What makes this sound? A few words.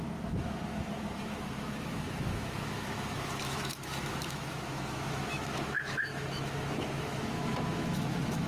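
SUV engine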